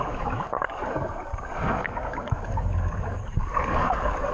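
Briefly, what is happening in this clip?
Water heard through a camera dipped under the sea.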